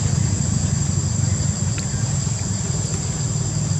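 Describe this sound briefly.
Steady high-pitched insect chorus over a low steady rumble, with a couple of faint clicks.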